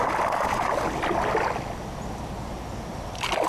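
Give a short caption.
Water splashing in irregular bursts beside a kayak: a hooked bass thrashing at the surface.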